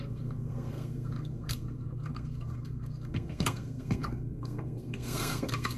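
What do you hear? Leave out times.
Scattered light clicks and small scrapes of a hand screwdriver driving small screws through a motherboard into a metal mini-PC case, with the board being handled.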